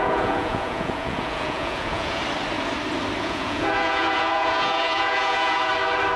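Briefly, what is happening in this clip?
CN diesel freight locomotive's multi-note air horn sounding two long blasts, a shorter one and a final long blast, the crossing-signal pattern. The last blast drops in pitch as the locomotive passes. Between and after the blasts come the rumble and wheel clatter of a double-stack container train rolling by.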